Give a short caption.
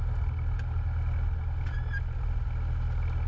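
Cessna 172N's four-cylinder Lycoming engine and propeller running with a steady, loud low drone.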